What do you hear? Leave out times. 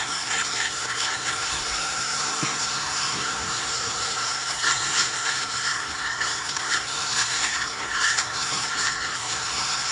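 Electric podiatry nail drill running steadily, its whine wavering in pitch as the burr is pressed against the toes to grind down thickened toenail and hard skin.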